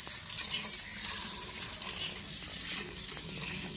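Crickets or other insects chirring in a steady, high-pitched, unbroken drone. Underneath are faint, irregular squirts of milk hitting a steel bucket as a water buffalo is milked by hand.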